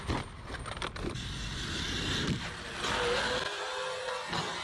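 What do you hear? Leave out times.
Arrma 8S RC car's brushless electric motor whining as it speeds up and slows down, the pitch rising and falling, with its tyres running over grass.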